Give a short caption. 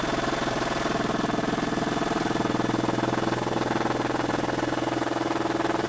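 Helicopter in flight heard from inside the cabin: continuous engine and rotor noise with a high steady whine.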